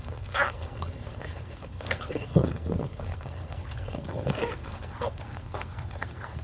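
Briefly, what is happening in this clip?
Dachshunds licking a newborn puppy clean: faint wet licking and smacking clicks, scattered and uneven.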